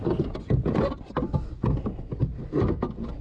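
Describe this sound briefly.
Handling sounds of a fish being laid out on a plastic measuring board on a kayak deck.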